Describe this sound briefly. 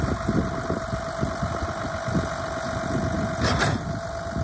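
John Deere 7320 tractor's six-cylinder diesel idling while the 740 front loader is lowered.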